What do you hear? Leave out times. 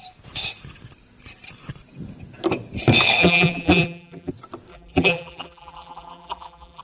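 Teacup and tea things clinking and knocking together as tea is served.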